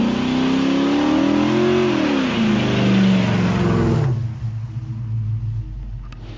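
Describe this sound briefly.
A 1968 Charger's swapped-in 5.7 Hemi V8 rumbling low.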